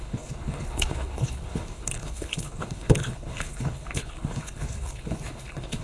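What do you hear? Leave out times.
Close-miked chewing and wet mouth sounds of a person eating rice and egg curry by hand, with frequent small clicks and smacks.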